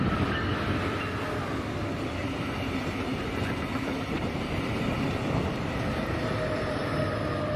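A train passing close by: a loud, steady rumble of wheels on the rails with clickety-clack and a faint whine above it.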